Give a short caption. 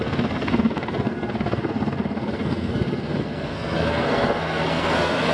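Airbus Sea Lion (NH90-family) twin-turboshaft helicopter flying close by: a loud, steady mix of rotor-blade beat and turbine noise.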